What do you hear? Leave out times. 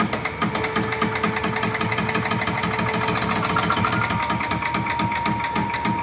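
Diesel injection pump test bench running with a single-cylinder PF-type fuel injection pump, a rapid, even ticking over a steady whine.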